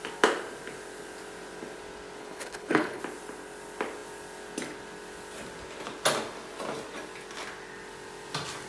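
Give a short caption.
Scattered clicks and knocks of plastic and metal parts as a split air-conditioner indoor unit and its mounting plate and pipes are handled, over a steady background hum.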